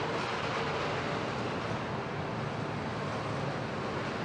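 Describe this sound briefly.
Tracked demolition excavators, among them a Liebherr R 936, run their diesel engines steadily while their attachments work through broken concrete and rebar.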